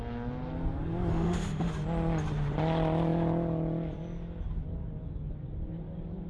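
A car engine revving hard as it is driven through an autocross cone course, its pitch rising and falling with throttle changes. It holds steady revs for about a second, then eases off. The tyres squeal briefly through a turn about one and a half seconds in.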